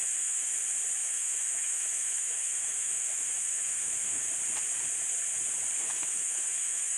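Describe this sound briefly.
Steady, loud, high-pitched hiss of outdoor ambience with no speech.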